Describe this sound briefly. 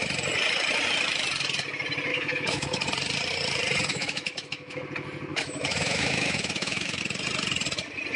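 Corded electric demolition hammer breaking up asphalt: its chisel bit rattles rapidly and steadily against the road surface, with several brief lulls in the hammering.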